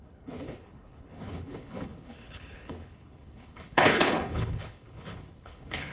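Handling noise of a plywood sheet and a speed square on a wooden workbench: pencil rubbing along the square, then short scrapes and knocks as the square is picked up and the plywood is shifted, the loudest a knock and scrape about four seconds in.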